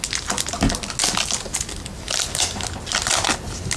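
Foil trading-card pack wrapper crinkling as it is handled and opened, in irregular crackles, the sharpest about a second in.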